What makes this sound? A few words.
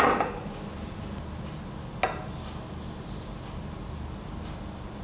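cooking pan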